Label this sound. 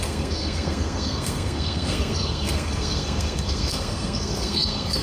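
bird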